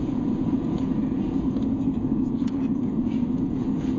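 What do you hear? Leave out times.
Steady low mechanical rumble, with faint scattered clicks and knocks above it.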